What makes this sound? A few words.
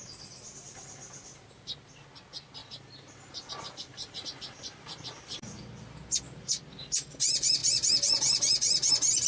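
sunbird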